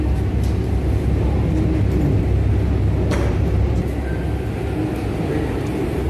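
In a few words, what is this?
station ambience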